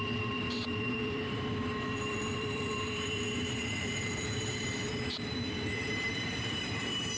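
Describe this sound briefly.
A CSX freight train's double-stack intermodal well cars rolling steadily past, with a loud, continuous rumble of steel wheels on rail. Several long, high-pitched wheel squeals rise and fade over it.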